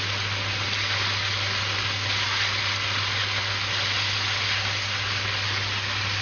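Chunks of beef searing in hot vegetable oil in a cast-iron wok: a steady, dense sizzle.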